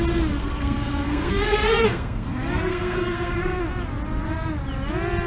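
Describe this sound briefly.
SWAGDRONE F-210 racing quadcopter in flight: the buzzing whine of its motors and propellers, the pitch rising and falling as the throttle changes.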